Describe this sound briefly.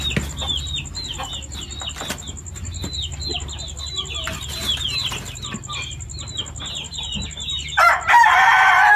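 Two gamecocks fighting: wings flapping and bodies striking, with occasional sharp knocks.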